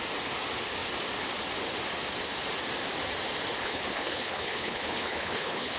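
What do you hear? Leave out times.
Waterfall: a steady, even rush of falling water, hissy and unbroken throughout.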